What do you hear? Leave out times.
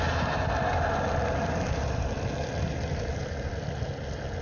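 Pickup truck engine running as the truck drives through deep snow, heard from outside.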